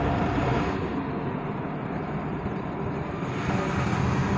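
Auto-rickshaw's small engine running steadily as it drives along, with road and traffic noise, heard from the passenger seat inside the open cabin.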